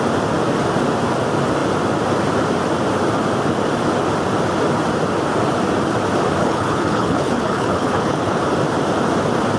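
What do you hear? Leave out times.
Steady rush of river water pouring through a weir, a constant roar with no let-up.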